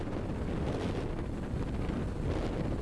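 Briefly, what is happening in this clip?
Heavy wind rushing over the microphone of a motorcycle rider at speed, with the motorcycle's engine running underneath.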